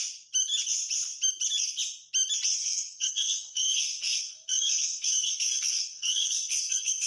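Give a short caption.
Two young sooty-headed bulbuls begging for food with loud, noisy, rapid calls.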